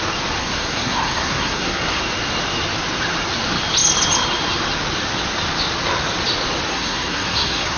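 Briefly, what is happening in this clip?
Rushing stream running steadily over rocks.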